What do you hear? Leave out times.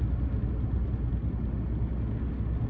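Truck engine and road noise heard from inside the cab while driving, a steady low drone whose pitch shifts a few times.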